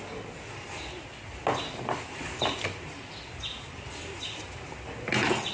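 A few light clicks and knocks of kitchen items being set down and picked up, the loudest a short clatter about five seconds in, over quiet room tone. Faint short high chirps come now and then.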